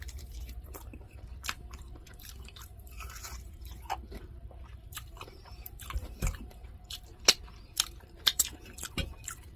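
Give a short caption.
A person eating home-fried chicken, biting and chewing the crisp coating, with irregular sharp crunches throughout.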